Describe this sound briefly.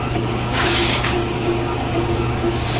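Small electric motor of a miniature shaking sand sieve humming steadily while it drives the screen.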